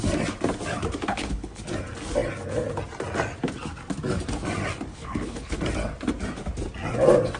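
A dog vocalizing among many short clicks and knocks, with a louder pitched sound near the end.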